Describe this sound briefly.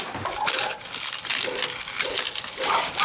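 Dry corn stalks and straw rustling and crackling as they are pulled and gathered from a stack, in a dense run of sharp snaps. A few short animal cries sound behind it.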